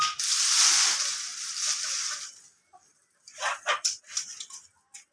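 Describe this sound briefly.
Dry twigs and brushwood being handled.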